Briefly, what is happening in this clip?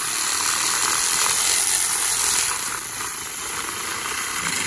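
Battery-operated handheld milk frother whisking heated almond milk in a glass measuring cup.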